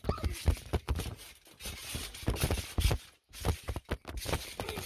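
Irregular thumps and knocks of people jumping on a trampoline, picked up by a phone lying on the bouncing mat and being tossed about on it.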